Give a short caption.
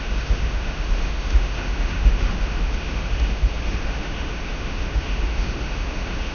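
Wind buffeting a bicycle-mounted GoPro's microphone while riding along a paved lane: a steady, fluttering low rumble.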